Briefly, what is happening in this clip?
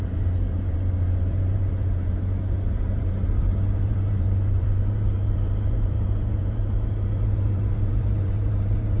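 A steady low rumble, with a faint hum laid over it, running evenly and without a break.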